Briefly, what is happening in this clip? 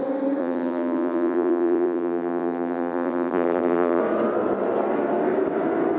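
Racing superbike engines at high revs, their pitch climbing again and again as the bikes accelerate up through the gears, more than one bike heard at once.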